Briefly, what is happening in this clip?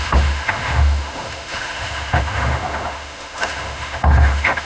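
Wind-driven chop slapping and splashing against the hull of a small paddled boat.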